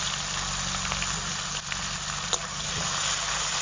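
Sliced onions sizzling as they fry in hot oil with whole cumin seeds in a kadai. Small scattered pops, with one sharper crackle about two and a half seconds in.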